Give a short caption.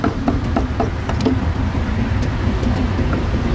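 Cleaver chopping meat on a cutting board.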